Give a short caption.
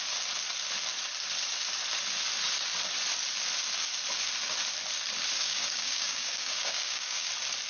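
Sliced potatoes sizzling steadily in hot oil in a frying pan while they are stirred and turned with wooden chopsticks, with a few light clicks.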